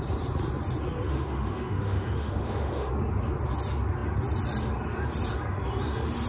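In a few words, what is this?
straight razor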